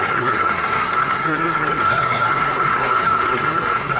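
Steady high-pitched whine from the electric motor of a 00 gauge model diesel shunter running along the track, with indistinct crowd chatter behind it. The whine cuts off suddenly at the end.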